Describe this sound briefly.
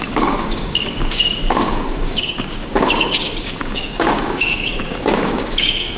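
Tennis rally on an indoor court.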